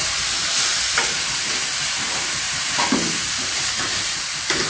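Grated carrots sizzling as they roast in ghee in a steel kadhai, stirred with a spoon that scrapes the pan a few times.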